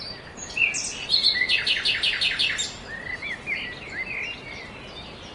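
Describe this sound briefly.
Wild songbirds singing.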